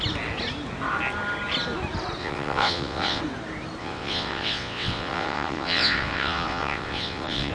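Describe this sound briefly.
A chorus of wetland birds calling: many short, repeated calls overlapping.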